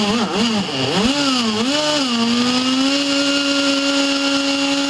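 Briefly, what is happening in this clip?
Webra .61 two-stroke glow engine running flat out in a RamTec ducted fan unit, with a loud, high fan whine.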